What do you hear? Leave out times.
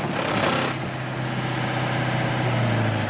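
An engine running steadily with a low hum under a wash of noise.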